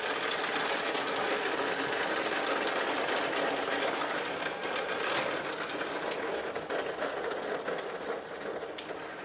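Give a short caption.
Heavy thunderstorm rain pattering hard on a hard surface, a dense crackle of many small impacts.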